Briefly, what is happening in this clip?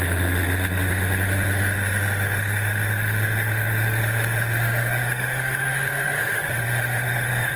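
Superkart's two-stroke engine running hard at speed, heard from onboard; its note steps up and down in pitch several times and climbs in long rises. A steady hiss runs underneath.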